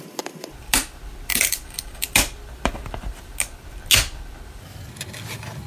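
Sharp plastic clicks and knocks as a freshly 3D-printed PLA box is pried off the printer bed and handled: about five separate clicks, irregularly spaced, the loudest near the end.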